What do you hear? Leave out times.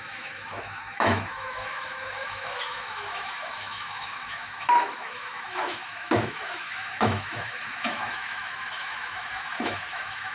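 Chopped garlic sizzling steadily in hot oil in a small steel pan for a tadka.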